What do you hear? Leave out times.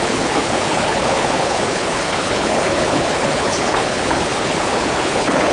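Steady rushing ambience of a windy city just after rain, an even wash of wind and wet-street noise.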